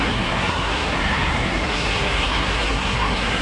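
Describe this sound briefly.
Steady outdoor background noise with a constant low rumble.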